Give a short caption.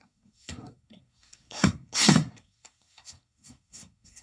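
Power drill driving screws through a steel barn door floor guide.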